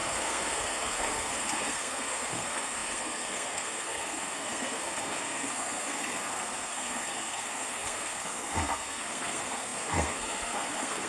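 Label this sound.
outdoor ambience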